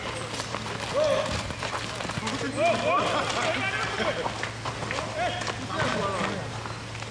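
Footballers calling and shouting to each other across an outdoor pitch, over running footsteps on packed dirt, with a sharp knock of a ball being kicked about two-thirds of the way through.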